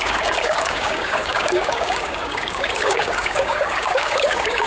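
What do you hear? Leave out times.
Small stream of water pouring from a spout into a koi pond, splashing onto the surface in a steady trickle. It is a bright, continuous patter of many small splashes with little low rumble.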